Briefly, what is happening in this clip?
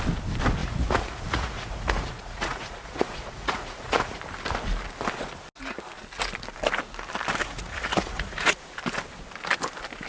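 Footsteps crunching on a rocky gravel mountain trail in a steady walking rhythm.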